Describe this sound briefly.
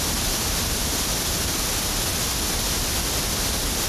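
Steady, unbroken pink-noise test signal from a loudspeaker, picked up by an Audix OM7 dynamic microphone.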